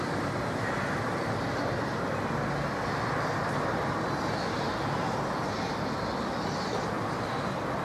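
Steady vehicle noise, an even rumble and hiss with a faint low hum that holds level throughout.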